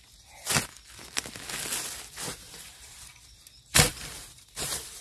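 Rustling and a few sharp snaps and cracks of dry bamboo and leaf litter being handled while bamboo shoots are gathered, the loudest crack about four seconds in.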